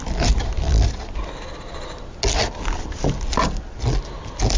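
A metal spoon scraping scales off a sucker fish held on a ridged scaling board, in irregular strokes, with the sharpest scrapes about halfway through.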